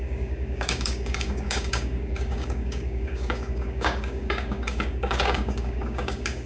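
Irregular light clicks and taps of small hard parts being handled, the miniature FPV camera and packaging of a tiny RC car, over a steady low hum.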